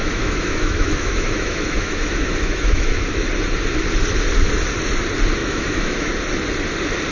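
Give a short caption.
Whitewater rapid rushing and breaking around a paddleboard.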